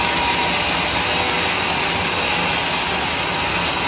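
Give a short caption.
Vertical band sawmill blade running and ripping through teak wood, a steady cutting noise with a faint steady whine.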